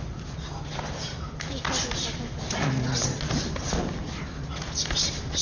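Full-contact karate sparring: punches and blows slapping against cotton gis and bodies in quick flurries, with short, sharp hissing exhalations and shuffling bare feet on the mat.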